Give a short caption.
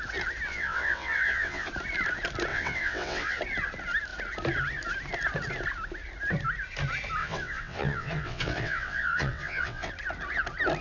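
A flock of young chicks peeping, many short high chirps overlapping without a break.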